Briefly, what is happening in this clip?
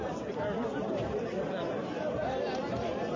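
Several people talking over one another, a continuous jumble of overlapping voices.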